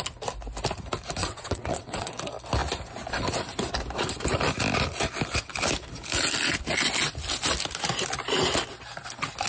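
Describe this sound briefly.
Cardboard hanger box of baseball cards being torn open by hand: irregular tearing, scraping and crinkling.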